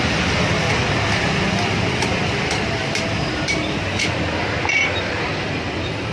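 A cleaver chopping into the husk of a young coconut: about six sharp knocks in the middle of the stretch, the last one the loudest, with a short metallic ring.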